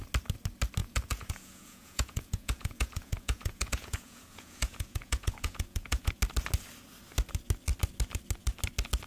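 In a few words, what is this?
tapping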